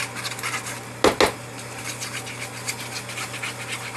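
Liquid glue squeezed from a nearly empty bottle onto a cardstock panel: faint scratching of the glue tip on the paper, with two sharp pops close together about a second in.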